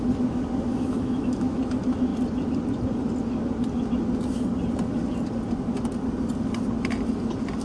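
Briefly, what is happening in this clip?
Car driving on a wet road, heard from inside the cabin: a steady low engine and tyre drone with road hiss, and scattered light ticks.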